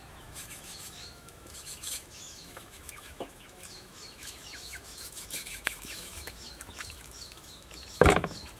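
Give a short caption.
Cleaver cutting raw pork on a thick wooden chopping block: irregular knocks and taps of the blade on the board.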